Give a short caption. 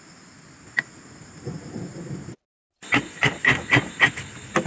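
Sharp, hollow knocks in quick groups of two to four as a metal chisel is struck into a green bamboo pole to cut a hole, each blow ringing briefly off the hollow bamboo.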